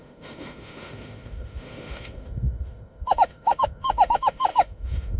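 A bird calling a quick series of about ten short notes, each falling in pitch, starting about three seconds in.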